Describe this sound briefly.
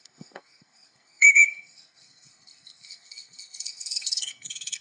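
Common kestrels calling in rapid series of short, high, repeated notes.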